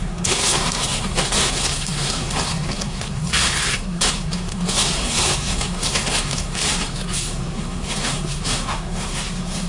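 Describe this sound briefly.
Dried red chillies crackling and rustling as they are dry-roasted on a flat iron tawa, over a steady low hum.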